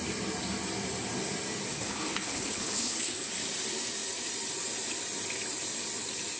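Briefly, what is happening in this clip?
Test flush of a toilet through a newly fitted Dudley Turbo 88 lever siphon.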